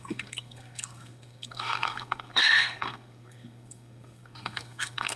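Someone chewing crunchy Hot Cheetos with the mouth near the microphone: scattered sharp crunches with gaps between them, and a louder burst of noise about two and a half seconds in.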